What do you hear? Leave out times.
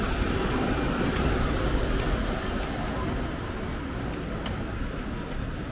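City street traffic.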